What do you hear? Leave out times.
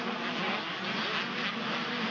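A pack of small two-stroke motocross bikes racing together at high revs, many engine notes overlapping and wavering in pitch as the riders work the throttle.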